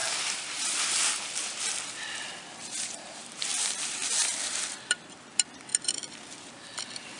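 Scratchy scraping across a concrete paver stone in a few surges, then several light, sharp taps with a brief metallic ring as a steel chisel is set and tapped on the paver's scored line to split it.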